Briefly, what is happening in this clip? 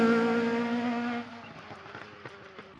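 Rally car engines revving hard as several cars pass one after another, each rising in pitch as it comes and dropping away after.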